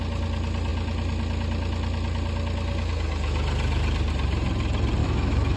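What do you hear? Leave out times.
An engine running steadily at idle with a low hum.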